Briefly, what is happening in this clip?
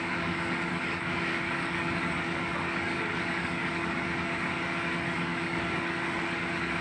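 Hino AK8 coach cruising at a steady speed, heard from inside the cab: a steady diesel engine drone mixed with road and wind noise.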